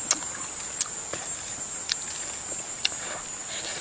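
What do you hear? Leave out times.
Steady high-pitched insect drone over a faint outdoor hiss, with scattered small clicks.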